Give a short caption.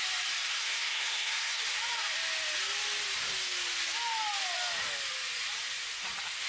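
Steam locomotive starting away: a loud, steady hiss of escaping steam.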